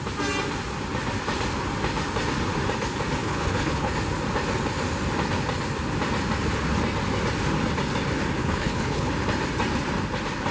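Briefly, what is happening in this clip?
Freight train wagons rolling past close by at speed, a steady wheel-on-rail rumble and clatter.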